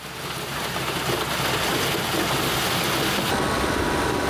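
Rotary snowplow at work, its blower casting snow out through the chute: a steady rushing noise over a low rumble, fading in over the first second or so.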